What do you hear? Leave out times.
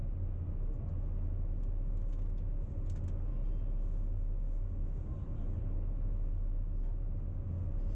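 Sightseeing boat's engine running steadily, a loud, even low drone heard aboard.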